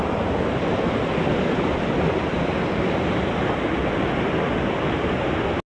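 Heavy rain pouring, a loud, steady rushing hiss that cuts off abruptly near the end, followed by faint, quieter outdoor sounds.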